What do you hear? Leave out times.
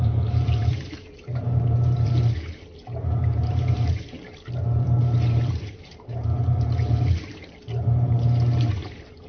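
Panasonic 16 kg top-load washing machine agitating a wash load.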